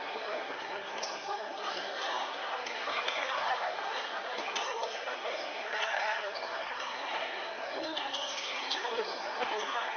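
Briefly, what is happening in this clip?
A basketball bouncing on a hardwood gym floor under steady crowd chatter.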